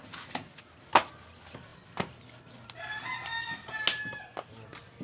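A rooster crows once, starting about two and a half seconds in and lasting about a second and a half. Several sharp knocks of a bolo blade striking a wooden log come before and during the crow, the loudest one a little over half a second in.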